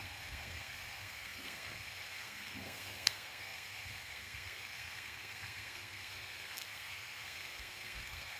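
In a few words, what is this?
background noise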